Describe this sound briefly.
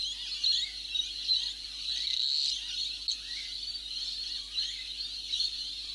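Dense wildlife chorus of many high, rapid chirping calls.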